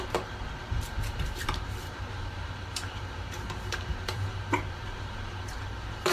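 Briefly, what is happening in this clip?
Irregular soft taps and slaps of hands meeting each other and the chest while signing, over a low steady room hum.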